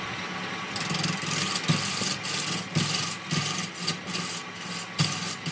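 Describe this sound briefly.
A motor-driven power tool working wood.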